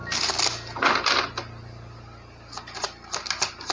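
A tarot deck being shuffled by hand: a quick flurry of card rustles and slaps, then a run of sharp card clicks about three a second starting near the end.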